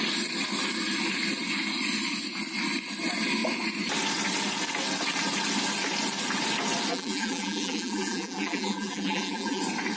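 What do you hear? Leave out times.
Sumedang tofu deep-frying in a wide wok of hot oil: a steady, dense sizzle and bubbling of the oil. Its tone shifts a few times as the shots change.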